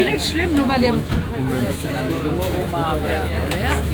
Limburg an der Lahn, Neumarkt - weekend market
nice small market in the center of Limburg, walk, binaural
(tech note: sony pcm d50, okm2)
Limburg an der Lahn, Germany, 10 March, 10:25